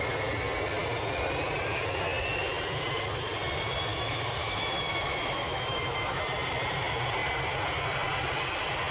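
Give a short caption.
Boeing E-4B (747-based) jet taxiing.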